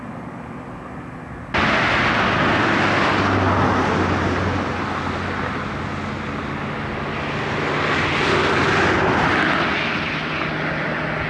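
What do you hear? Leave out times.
Outdoor traffic noise picked up by a camcorder microphone.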